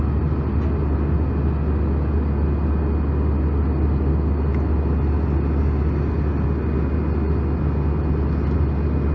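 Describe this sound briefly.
Steady cabin noise of an Airbus A320-200 in its climb, heard from a window seat: a deep engine and airflow rumble.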